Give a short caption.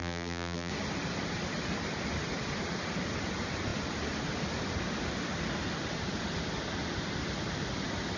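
Large waterfall pouring down stepped rock ledges into a plunge pool: a steady, unbroken rush of water that stays even throughout.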